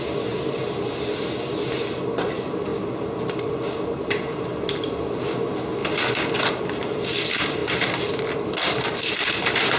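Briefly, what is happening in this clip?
Whiteboard eraser rubbing across a whiteboard.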